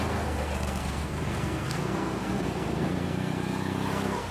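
Can-Am ATV engines revving as two quad bikes drive past one after the other. The engine note climbs, holds, dips briefly a little before the end, then rises again.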